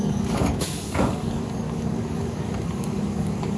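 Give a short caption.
Rear-loader garbage truck's engine held at raised, steady revs to drive the hydraulic packer, while the packer blade sweeps and compacts bags in the hopper with scattered cracks and crunches of trash.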